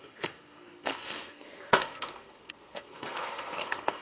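Handling noises: a few sharp knocks, the loudest about two seconds in, with rustling between them and a longer rustle near the end.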